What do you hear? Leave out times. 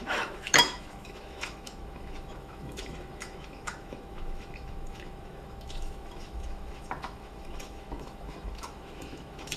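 Close-miked eating sounds: chewing and wet mouth clicks.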